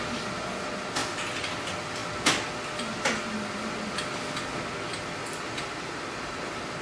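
Steady room hum from running equipment, with a few sharp clicks or taps. The loudest comes about two seconds in, with lighter ones shortly before and after.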